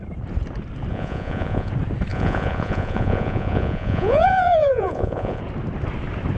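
Wind buffeting the camera microphone and tyres rumbling over a dirt trail on a mountain-bike descent. About four seconds in comes a brief high-pitched sound that rises and then falls in pitch.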